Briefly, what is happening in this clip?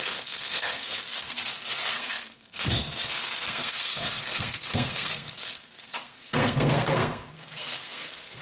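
Aluminium foil crinkling and rustling in an irregular run as gloved hands handle it and fold it over raw chicken pieces, with a few dull thumps.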